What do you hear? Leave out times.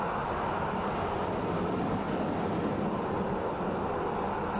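A tram running along its track, heard from aboard: a steady rolling noise of wheels on rails that stays even throughout.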